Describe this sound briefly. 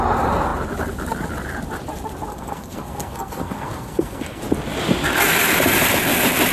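Chicken feed pouring from a bucket into a red plastic gravity feeder.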